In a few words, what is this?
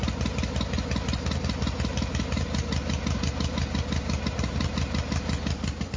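motorcycle engine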